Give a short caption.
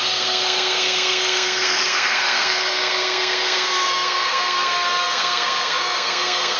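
Festool OF 1400 router with a one-inch Ultra-Shear bit running steadily as it skims and flattens a spalted maple board. The cutting noise swells and fades as the router is pushed back and forth across the board. A dust extractor draws through the hose on the router.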